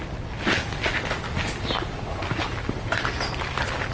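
Footsteps on a gravel path, irregular crunching steps. A few brief high bird chirps come through.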